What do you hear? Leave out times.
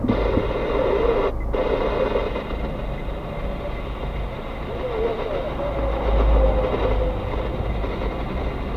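Low steady rumble inside a car's cabin, its engine idling while the car stands in traffic.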